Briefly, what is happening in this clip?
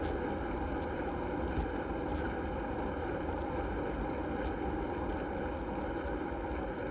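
Steady wind rush and tyre-on-asphalt rumble picked up by a handlebar-mounted camera on a moving road bike, with occasional faint ticks.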